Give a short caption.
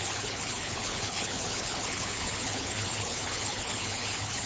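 Steady aquarium running noise: bubbling aeration and water hiss with a constant low hum from the pump equipment.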